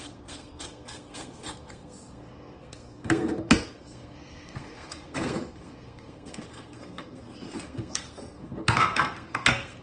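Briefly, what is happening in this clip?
3D-printed plastic parts of a filament spool winder clicking and knocking as they are handled and fitted onto the frame.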